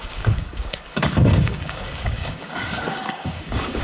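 Footsteps on grass and knocks from handling gear close to the microphone, with one heavier thud about one and a half seconds in.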